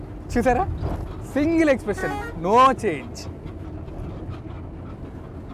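Steady low rumble of a bus's engine and cabin, with people's voices over it for the first half, then the rumble alone.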